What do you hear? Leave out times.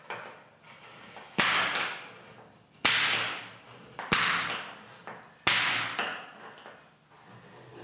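Steel drawn repeatedly along steel as a card scraper's edge is worked with a steel tool.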